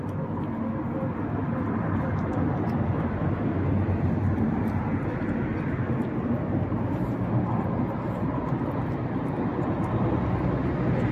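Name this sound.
engine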